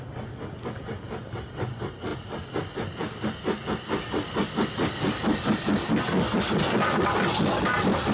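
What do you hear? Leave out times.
Steam locomotive passing, heard from an old vinyl record.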